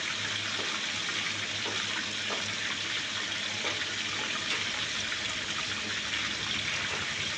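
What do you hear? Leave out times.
Stuffed chicken potli parcels deep-frying in hot oil: a steady, dense sizzle with scattered small crackles, over a low steady hum.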